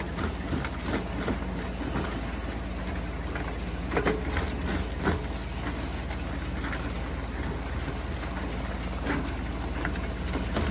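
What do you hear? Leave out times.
Jaw crusher running with a steady low drone, with irregular cracks and knocks of rock being broken between its jaws.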